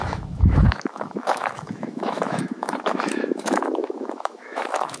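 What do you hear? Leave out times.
Footsteps crunching on loose gravel and dirt, faint and uneven.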